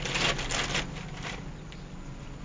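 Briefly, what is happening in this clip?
Plastic shopping bag rustling and crinkling in a few short bursts as a kitten paws at it.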